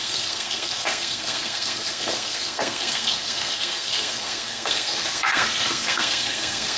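Farm chickens browning in butter and oil on a gas burner: a faint, steady sizzle. A few light clinks from the stainless-steel mixing bowl as spices go in, the sharpest about halfway through.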